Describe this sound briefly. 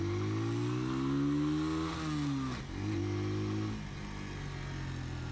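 Brixton motorcycle's engine running under way, its pitch rising and falling with the throttle.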